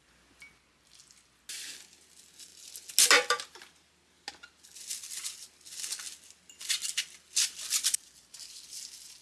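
Kitchen handling sounds: a series of short rustling, crinkling bursts and one sharp clink of dishware about three and a half seconds in.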